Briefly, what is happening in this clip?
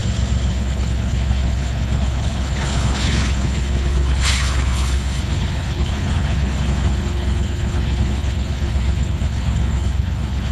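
Union Pacific diesel freight locomotives running with a steady low rumble as the train rolls slowly past.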